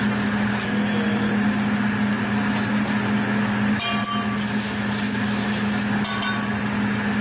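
Vegetables sizzling on a hot hibachi steel griddle over a steady low hum, with a metal spatula clinking against the griddle twice, about four and about six and a half seconds in.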